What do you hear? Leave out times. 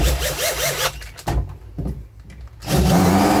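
Cordless drill-driver running in about five short bursts, its motor spinning up and down as it turns the screws on a chainsaw's housing. A few light clicks of handling come between the bursts.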